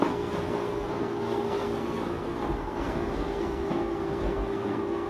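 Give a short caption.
Boat engines running with a steady droning hum over wind rumble on the microphone.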